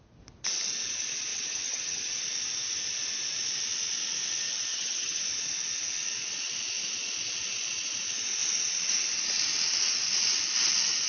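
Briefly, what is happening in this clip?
K'NEX model of a Fairbanks Morse engine running, its plastic gear train and flywheel spinning with a steady high whirr.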